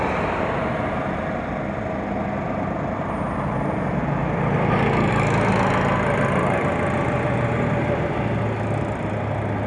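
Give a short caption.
Road traffic.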